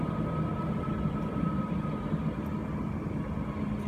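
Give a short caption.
Steady cabin rumble of an Airbus A320-200 heard from a seat over the wing, with its jet engines running at an even, low power, with no spool-up. A low hum and faint whining tones sit over the rumble.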